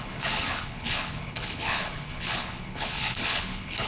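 Spatula stirring dry roasted poha flakes, nuts and curry leaves in a pan: a crisp rustle and scrape about twice a second.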